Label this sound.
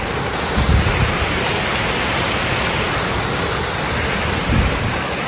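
rushing noise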